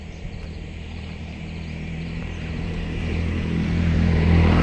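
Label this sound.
vehicle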